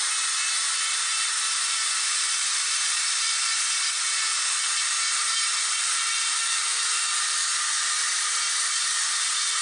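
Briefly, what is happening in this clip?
Electric die grinder running at a steady high whine while its bit carves into a ficus trunk, grinding away the wood.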